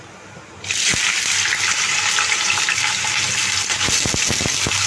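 Sliced onions dropped into hot oil in a stainless steel kadai, bursting into a sizzle about a second in and frying with a steady hiss. A few sharp clicks near the end.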